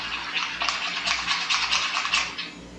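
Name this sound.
spoon stirring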